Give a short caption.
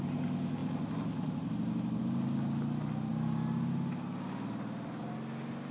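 The 2016 Mercedes-Benz G 500's 4.0-litre biturbo V8 running at low revs as it crawls off-road, its pitch rising and falling slowly with the throttle.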